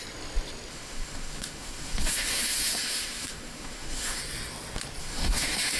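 Scattered sharp clicks and handling noise from a baitcasting rod and reel being worked, with two brief rushes of hiss.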